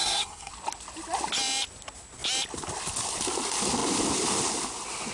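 Three high-pitched cries, the first held for about a second and the other two short, then about four seconds in a noisy splashing as giant schnauzers plunge through shallow lake water.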